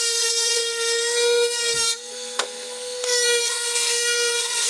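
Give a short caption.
Random orbital sander running on the edge of a curved wooden board.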